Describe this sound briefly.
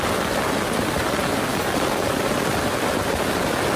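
Heavy rain pouring steadily, a dense, even patter with no breaks.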